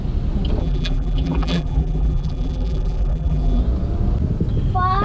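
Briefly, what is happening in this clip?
Road and engine noise heard from inside a moving car's cabin: a steady low rumble, with a few sharp clicks and knocks.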